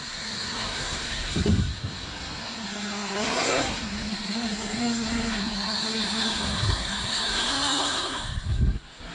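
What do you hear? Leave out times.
MJX Bugs 3 quadcopter's brushless motors and propellers buzzing in flight, the pitch rising and falling as the throttle changes. Wind buffets the microphone, with a couple of short gusts.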